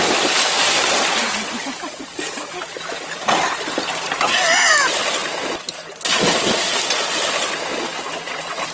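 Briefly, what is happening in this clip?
Sea water splashing as swimmers jump from a sailboat into the sea.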